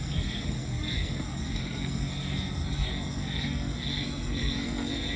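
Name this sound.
insects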